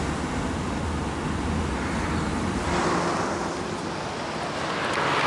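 Road noise from a car driving on a wet road: a steady low rumble. About three seconds in, the rumble drops away and a hiss rises toward the end, with a few sharp clicks.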